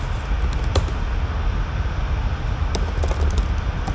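Computer keyboard keystrokes, a few scattered clicks about a second in and again around three seconds in, over a steady low hum.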